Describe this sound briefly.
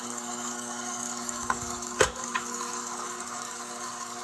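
KitchenAid stand mixer motor starting up and running steadily on its lowest speed, its dough hook turning through flour and wet ingredients.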